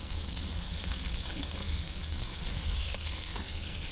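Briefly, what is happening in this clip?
Yellowtail snapper fillets frying in hot olive oil and butter, a steady sizzle.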